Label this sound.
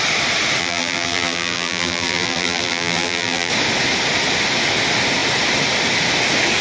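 waterfall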